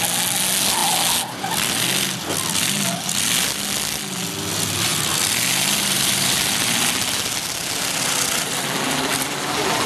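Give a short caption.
Full-size demolition derby cars' engines revving and running together, with metal-on-metal crashes now and then.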